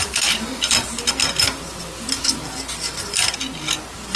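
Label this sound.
sanding block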